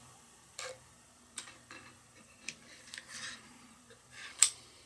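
Long needle-nose pliers clicking and scraping lightly against the metal inside a Singer 281-1 sewing machine head while pulling a new felt oil wick through. Scattered faint ticks and scrapes, the sharpest click about four and a half seconds in.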